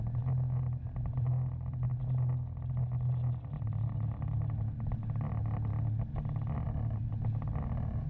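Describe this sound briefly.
Sea-Doo personal watercraft engine running at a steady cruising speed while underway, its pitch holding nearly level with small dips, over a hiss of water and wind.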